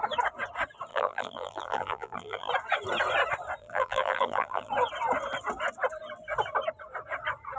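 A flock of chickens clucking, a dense chorus of many short, overlapping calls.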